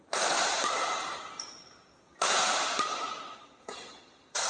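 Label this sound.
badminton racket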